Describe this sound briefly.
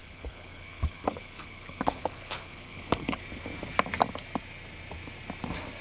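Handling noise from a camcorder as it is carried and swung around: irregular clicks, taps and knocks of hands on the camera body, picked up by its built-in microphone over a faint steady high tone.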